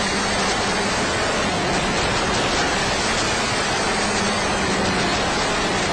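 Loud, steady hiss of static from the audio channel of an analog FPV video receiver, with a faint low hum underneath.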